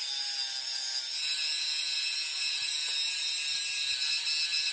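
Power tool cutting metal: a steady hiss with several high whining tones, which change pitch about a second in.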